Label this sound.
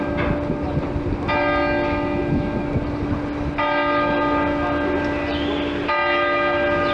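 church bell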